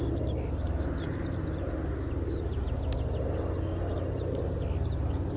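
Steady low drone of a distant twin-engine propeller aircraft on approach, with birds chirping over it.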